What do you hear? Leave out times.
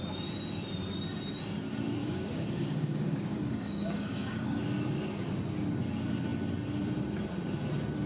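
Interior sound of a Bustech CDi double-decker bus: the engine runs with a steady high-pitched whine over its rumble.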